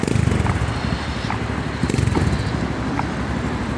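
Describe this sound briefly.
Yamaha MT-03 motorcycle with a Takkoni aftermarket end silencer, run without its dB-eater, revving and pulling away in traffic.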